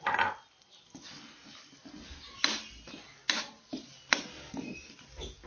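Spatula scraping and knocking against a wok while sweet potato slices frying in oil are stirred, with a few sharp clacks about a second apart in the second half.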